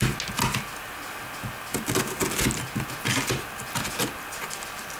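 Metal spoon scraping seeds and stringy fibre out of a halved butternut squash, a run of faint, irregular scrapes and small clicks.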